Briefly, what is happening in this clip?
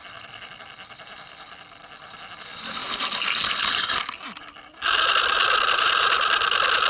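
Steady underwater hum and rush of water over a towed underwater camera's housing, with the drone of a boat motor carried through the water.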